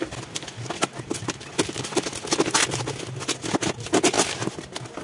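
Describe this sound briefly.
A tightly sealed parcel being picked at and torn open by hand.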